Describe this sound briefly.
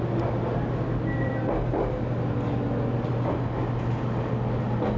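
JR Kyushu 813 series electric train running, heard from inside the car: a steady low hum with wheel clicks over rail joints at irregular intervals. A faint whine slowly falls in pitch as the train slows toward a station.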